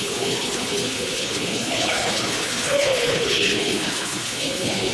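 A chalkboard eraser rubbing across a chalkboard in sweeping strokes: a steady scrubbing sound as the board is wiped clean.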